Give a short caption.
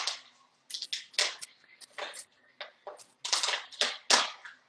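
A handheld spice grinder being twisted, crunching out seasoning in short, irregular bursts.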